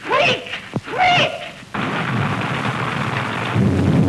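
Two shrill screamed cries in a woman's voice, each about half a second long, on an old 1930s film soundtrack. About two seconds in they give way to a steady hiss of rain and storm.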